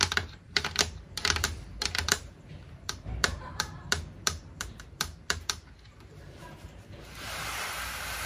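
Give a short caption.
Long painted fingernails tapping and clicking on a hard tabletop in quick, irregular taps.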